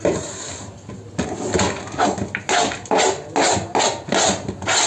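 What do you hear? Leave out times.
Chopped greens being scraped off a round cutting board into a plastic tub: a couple of knocks as the board is handled.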